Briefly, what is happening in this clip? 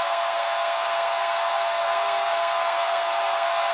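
Helicopter in flight, heard from inside the cabin: a loud, steady rush of engine and rotor noise with a constant high whine running through it.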